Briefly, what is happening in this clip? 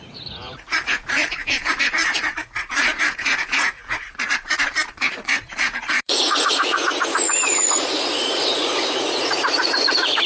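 A run of bird calls from three clips. First come rapid repeated calls from an unseen bird.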